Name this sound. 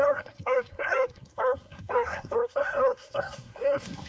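dog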